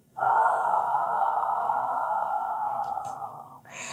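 A woman breathing out slowly and audibly through the mouth in one long, controlled exhale, starting a moment in and lasting about three and a half seconds before fading away near the end.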